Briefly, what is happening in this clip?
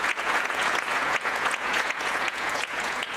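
Audience applauding, many hands clapping together.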